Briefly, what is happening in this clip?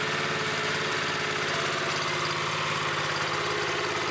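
Small gasoline engine on a round-bale feeder cart running steadily at a constant speed.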